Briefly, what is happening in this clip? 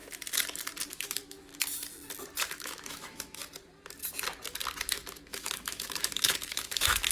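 Foil wrapper of an NBA Hoops trading-card pack being torn open and crinkled by hand.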